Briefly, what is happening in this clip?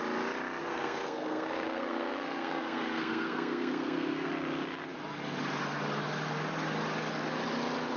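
Several dirt-track speedway cars' engines racing around the oval, their pitch rising and falling as the drivers accelerate and lift off through the corners.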